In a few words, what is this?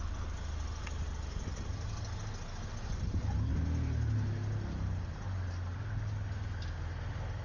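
car engine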